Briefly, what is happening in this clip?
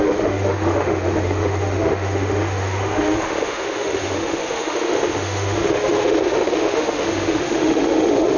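A small boat under way, with water rushing and splashing along the hull, the steady low hum of an electric outboard motor, and wind buffeting the microphone.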